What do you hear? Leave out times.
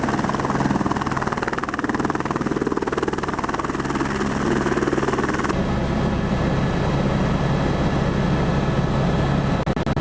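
Helicopter flying low overhead, a steady rotor and engine sound with a low hum.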